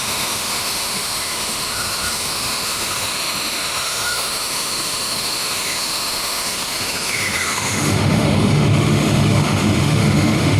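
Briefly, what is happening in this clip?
Angle grinder running against a weld bead on steel pipe: a steady high grinding noise.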